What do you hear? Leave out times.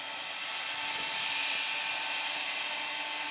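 Boeing 777-200's Pratt & Whitney PW4000-series turbofan engines running as the jet taxis: a steady, growling mid-range drone with a held mid-pitched hum and a higher whine.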